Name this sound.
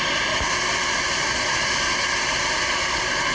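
elevator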